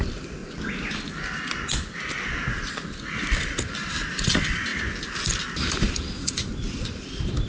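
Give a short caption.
A crow cawing again and again, harsh calls one after another throughout. Close by, rope and a carabiner being handled make scattered sharp clicks and rustles.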